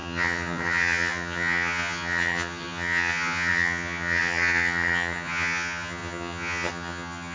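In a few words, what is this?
crow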